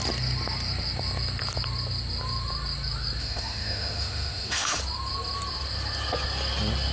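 Crickets chirping steadily over a low steady hum, with a few faint clicks and one brief sharp noise about four and a half seconds in.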